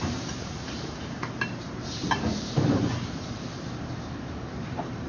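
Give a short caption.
Metal tongs and a serving spoon clinking and scraping against a ceramic plate as stir-fried noodles are lifted out.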